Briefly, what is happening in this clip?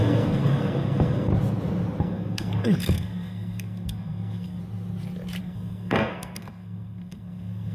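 Metal tool work on a gearbox.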